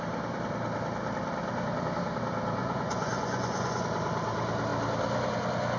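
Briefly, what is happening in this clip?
Vintage fire truck engines running as the trucks pull out.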